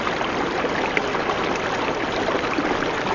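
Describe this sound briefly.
River water flowing, a steady, even murmur.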